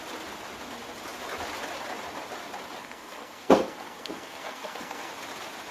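Low background noise with one sharp knock a little over halfway through.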